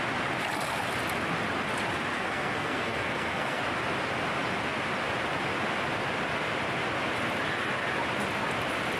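Fast-flowing, flooded river water rushing steadily around a person wading in it, with a brief splash about half a second in.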